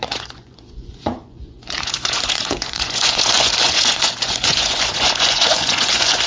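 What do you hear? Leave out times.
Plastic wrapping crinkling and tearing as it is worked off a toy by rubber-gloved hands, in bursts of rustling.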